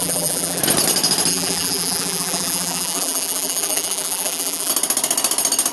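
Jackhammer (handheld demolition hammer with a chisel bit) breaking up a basement concrete floor slab, hammering rapidly and evenly without a break. The slab is wet, with groundwater pushed up through the broken area by hydrostatic pressure.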